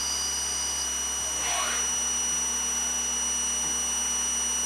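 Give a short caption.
CNC lathe running and turning a metal part.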